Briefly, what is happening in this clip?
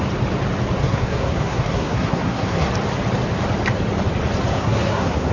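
Small waves of the bay washing against a boulder seawall: a steady rushing hiss, with a faint low hum underneath.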